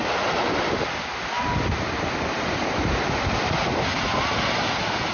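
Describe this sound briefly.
Small waves breaking and washing up on a sandy beach, with wind buffeting the microphone.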